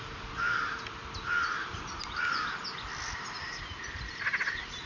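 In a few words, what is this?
bird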